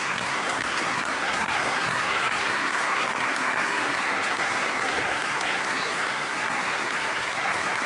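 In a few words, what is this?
audience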